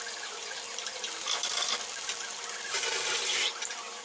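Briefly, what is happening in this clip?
Food cooking in pots and a frying pan on a gas stove: a steady sizzling, bubbling hiss.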